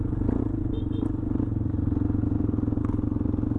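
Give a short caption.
Honda CB500X's parallel-twin engine running steadily at an even pace on a rough dirt track, with scattered short knocks and clatter as the bike rides over the ruts.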